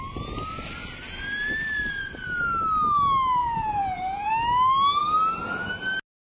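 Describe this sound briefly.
Emergency vehicle sirens going past: a fast yelping siren with a steady horn tone under it.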